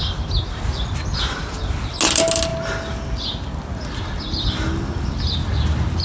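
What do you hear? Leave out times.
Metal clinks of hand tools fitting a cotter pin through a castle nut on a wheel spindle.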